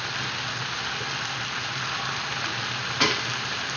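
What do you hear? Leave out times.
Spaghetti and eel stir-fry in sauce sizzling steadily in a wok.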